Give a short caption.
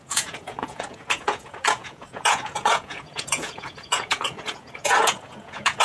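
Close-up mukbang eating sounds: chewing and lip smacks, with a spoon clinking and scraping on a ceramic plate of rice.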